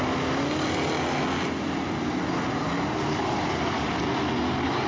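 A pack of BriSCA F1 stock cars' V8 engines running hard together, one engine note rising steadily as it accelerates.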